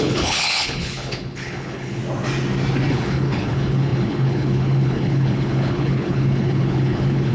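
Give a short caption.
YCM NXV 560A CNC vertical machining center running with a steady hum.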